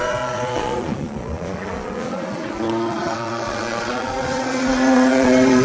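26cc two-stroke gas engine of a 70-inch Extra 260 RC aerobatic plane in flight. Its note dips in pitch about half a second in, climbs again, and gets louder about four and a half seconds in.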